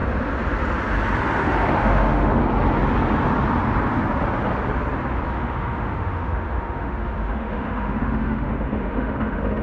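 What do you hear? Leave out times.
LMS Black 5 steam locomotive 45212 working a train up a bank in the distance.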